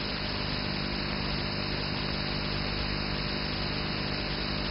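Steady hiss and low hum of an old film soundtrack, with no other sound.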